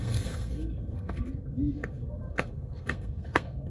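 White PVC pipes and plastic T-fittings knocking together and against concrete as they are handled, with three sharp clicks in the second half, the last the loudest.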